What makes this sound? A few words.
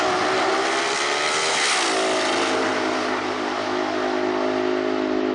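car engine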